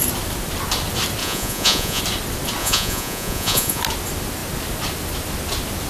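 Basset hounds' claws clicking and scuffling on a hardwood floor as they wrestle, in scattered irregular taps, with one sharper click about three and a half seconds in.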